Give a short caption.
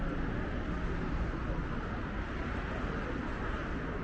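Busy city street ambience: a steady wash of road traffic with people talking among it.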